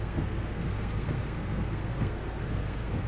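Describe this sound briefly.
Heavy rain falling on a car's roof and windscreen, heard from inside the cabin: a steady rushing noise with a constant deep rumble underneath.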